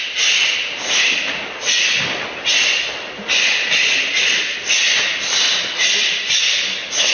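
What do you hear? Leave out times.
Karate kicking drill.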